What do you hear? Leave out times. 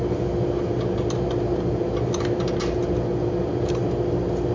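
Scattered light metallic clicks and clinks of hand tools and motor parts being handled while a small condenser fan motor is fitted and wired, over a steady machine hum.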